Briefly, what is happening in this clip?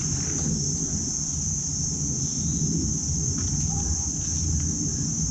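Steady high-pitched insect chorus, with a low rumble underneath.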